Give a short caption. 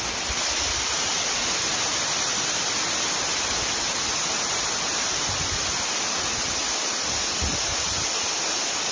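Steady, even rushing hiss with no distinct events.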